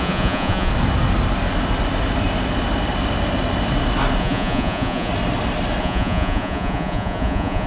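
Mori Seiki DuraVertical 5100 vertical machining center running with a steady low hum and hiss while the spindle feeds a small tool slowly down onto the tool setter in a tool-length measuring cycle.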